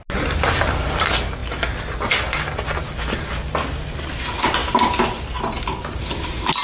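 Scattered metal clicks and scrapes of a flat screwdriver prying at the cap and U-clip on a riding mower's rear wheel hub, with a quick rattle of clicks near the end.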